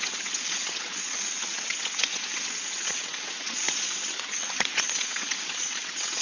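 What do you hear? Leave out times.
Niltava nestlings begging at the nest.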